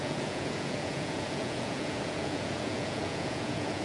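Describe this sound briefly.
WAP-4 electric locomotive standing with its cooling blowers running: a steady fan-like whir with a low hum, growing gradually louder.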